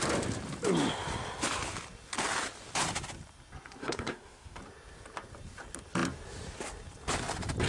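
A snow-covered car door being opened: clicks and knocks of the outside handle and latch as the door is pulled open, with rustling and scraping between them.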